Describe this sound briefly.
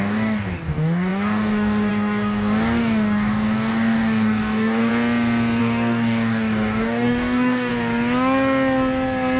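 Snowmobile engine running under throttle.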